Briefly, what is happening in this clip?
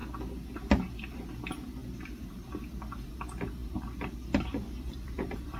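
A cat recovering from tooth-extraction surgery for stomatitis, eating: faint, irregular small clicks and chewing sounds.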